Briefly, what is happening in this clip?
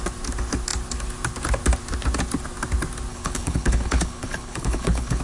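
Typing on a computer keyboard: a run of irregular keystroke clicks, over a faint steady hum.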